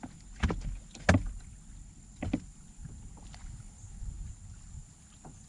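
A few sharp knocks and taps against the boat, the loudest about a second in, over a low rumble of wind and water. A faint steady high whine runs underneath.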